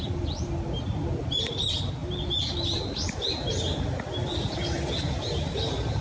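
Small bird chirping repeatedly in short, high notes, over a low hum from honeybees swarming on an open hive frame.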